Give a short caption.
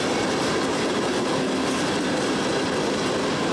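Freight cars rolling past at a grade crossing: a loud, steady rumble and rattle of steel wheels on the rails, with no letup as flatcars, a tank car and covered hoppers go by.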